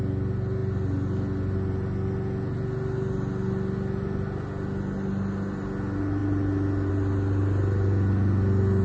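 The small motor of a cordless airbrush-style paint sprayer running steadily as it sprays a coating, a low hum that shifts slightly in pitch and gets a little louder about five and a half seconds in and again near the end.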